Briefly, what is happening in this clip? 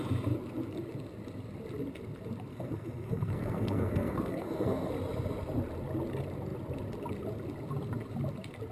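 Underwater ambience heard through a camera housing: a steady, shifting low wash of water noise with a few faint clicks.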